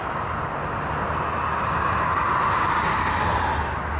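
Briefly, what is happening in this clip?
Interstate highway traffic: a steady rush of tyre and engine noise.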